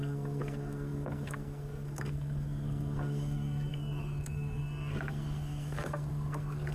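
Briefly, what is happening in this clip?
Kayak sitting on calm water.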